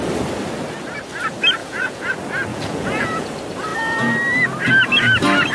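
Bird calls over a steady rushing noise. A quick run of short calls begins about a second in and grows into many overlapping calls, with a few sharp clicks near the end.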